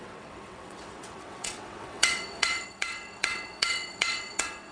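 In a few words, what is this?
anvil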